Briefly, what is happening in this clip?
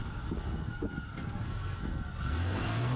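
Off-road SUV's engine running with an uneven low rumble and irregular knocks.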